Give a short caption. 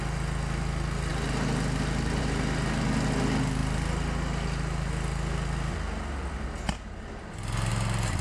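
Vermeer SC252 stump grinder's engine running steadily.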